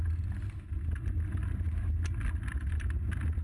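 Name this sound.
wind noise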